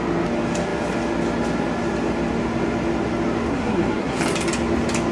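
Steady machine hum of convenience-store appliances: several steady tones over a low rumble. A brief papery rustle comes about four seconds in.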